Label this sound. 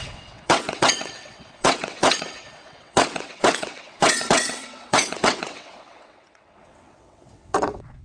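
pistol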